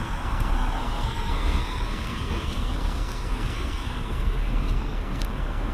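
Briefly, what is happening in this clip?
Wind rumbling on the microphone over the hiss of traffic on a wet road.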